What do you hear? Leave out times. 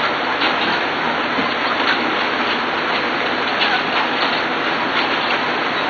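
Seven-week-old Pembroke Welsh corgi puppies playing, with scattered small clicks and a few short high squeaks over a steady hiss.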